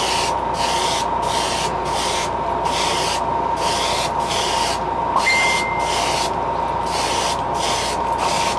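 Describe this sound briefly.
Iwata HP-CS airbrush hissing as it sprays a thin coat of paint onto a crankbait, the air cut on and off in short, quickly repeated pulses as the trigger is worked.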